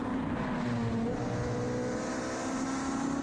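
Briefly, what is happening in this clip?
BMW four-cylinder Formula 2 racing engine of a Martini Mk 50 at high revs under load, its note dropping at gear changes and throttle lifts and climbing again.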